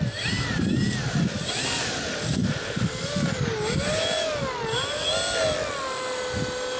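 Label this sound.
RC plane motor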